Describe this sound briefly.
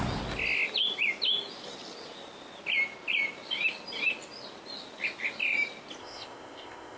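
A bird singing in repeated phrases of quick chirps, with quiet pauses between the phrases.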